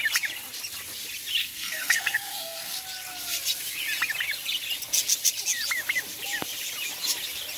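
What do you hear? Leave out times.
Many caged birds chirping and calling, with short high chirps overlapping throughout and a few lower, drawn-out calls that slide in pitch.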